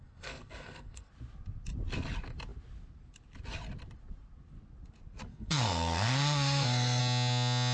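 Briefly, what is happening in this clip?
Short scraping strokes of a round file sharpening a Stihl chainsaw's chain.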